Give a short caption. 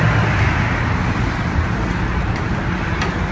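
Steady low rumble of vehicle engines and traffic, with a light hiss above it.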